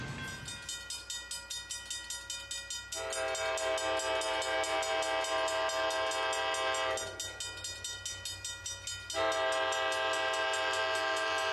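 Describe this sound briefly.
A commuter train passes with a steady rumble of engine and wheels.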